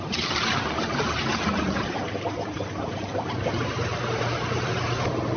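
A short beep from a front-load washing machine's control panel as a button is pressed, then a steady rushing noise over a low hum as the machine runs.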